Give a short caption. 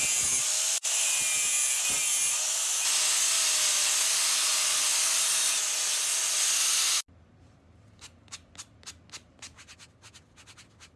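Angle grinder running against steel bar, its motor whine wavering under the high hiss of the abrasive disc on metal.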